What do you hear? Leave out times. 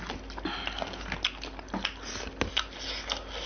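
Close-miked eating sounds: chewing and lip-smacking, with fingers squishing and mixing rice and curry on a banana leaf, and a run of small wet clicks.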